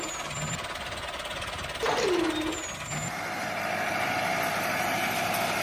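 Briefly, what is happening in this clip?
Steady engine drone like a running tractor.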